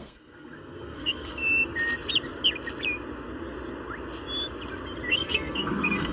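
Birds chirping in many short, varied calls and quick whistled notes, over a soft, steady background rush of outdoor ambience.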